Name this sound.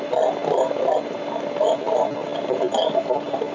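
hand mixer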